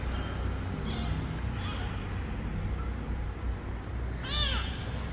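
Very young tabby kitten mewing: a few faint, short, high mews early on, then one louder mew that rises and falls in pitch near the end.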